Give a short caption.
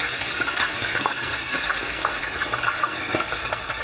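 Hot oil sizzling and crackling steadily as raw chicken leg pieces shallow-fry in a frying pan, more pieces being laid into the oil one after another.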